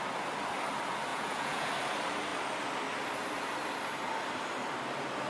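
Steady outdoor background noise, an even hiss with no distinct events, with faint high-pitched thin tones that waver slightly in pitch partway through. No bird call stands out.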